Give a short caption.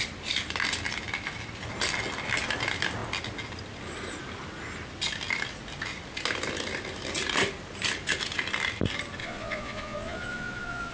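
Kittens scrabbling and skittering on a hard marble floor while batting a crumpled aluminium-foil ball: scattered light clicks, taps and scuffles in irregular flurries, with a couple of sharper knocks.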